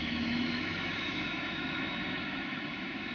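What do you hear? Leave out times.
A Siemens Imperio tram pulling away on its rails.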